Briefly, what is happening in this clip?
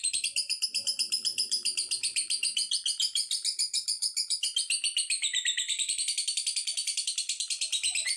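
Lovebird singing 'ngekek panjang': a long, rapid chattering trill of shrill, evenly repeated notes.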